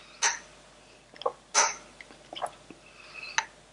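Someone sipping a thick smoothie through a metal straw: a handful of short, quiet slurps and swallows spaced through the few seconds, the loudest nearly two seconds in.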